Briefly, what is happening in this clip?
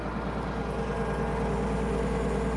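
Case IH 7130 Magnum tractor's six-cylinder turbo diesel idling steadily.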